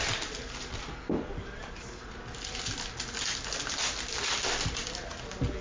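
Trading-card packaging crinkling and tearing as Donruss Basketball hobby boxes and packs are opened, with irregular rustles and two short soft thumps.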